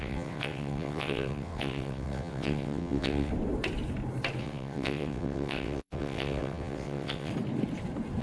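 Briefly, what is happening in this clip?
Construction work on wooden floor panels.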